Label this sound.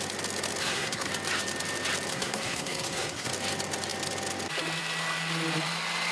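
concrete pour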